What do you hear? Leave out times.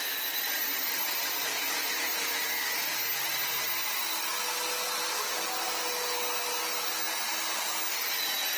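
Robot-held drum sander running steadily, its abrasive roller polishing a curved wood-veneer panel: a continuous whirring hiss with a high whine.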